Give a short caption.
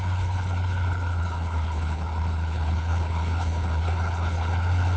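Heavy diesel engine of earthmoving machinery running steadily.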